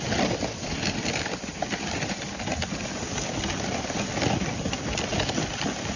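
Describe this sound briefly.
Sled sliding down a packed-snow trail: a continuous rough scraping rumble of the sled on the snow that swells and dips with the bumps in the track.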